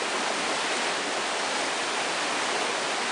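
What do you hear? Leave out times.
Steady rush of a fast stream running over rocks.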